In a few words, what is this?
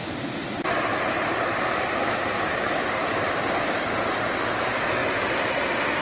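burst water pipe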